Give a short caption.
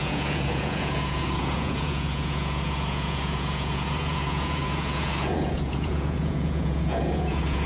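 Carpet extraction wand in hot-water ('steam') cleaning, drawing suction across the carpet as it is pushed in strokes: a steady low machine drone under a loud rushing hiss.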